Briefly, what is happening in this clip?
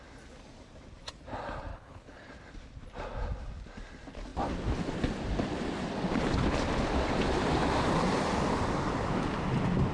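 Chromag Rootdown steel hardtail mountain bike descending a rough trail: tyres rolling over dirt and roots, with the frame and drivetrain rattling and many quick knocks from bumps.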